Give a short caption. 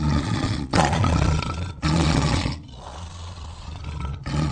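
Tiger roaring: a run of low, heavy roars, one after another, broken by short gaps.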